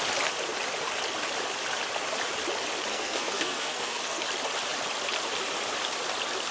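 Flowing water from a stream, a steady rushing sound that cuts off suddenly near the end.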